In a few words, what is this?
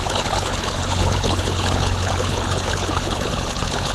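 flowing water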